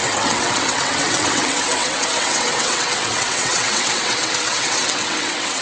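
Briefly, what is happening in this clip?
Model electric train running on model railway track: a steady whir of the locomotive's small motor with the rumble of wheels on rail.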